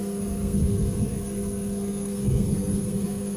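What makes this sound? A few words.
electrical hum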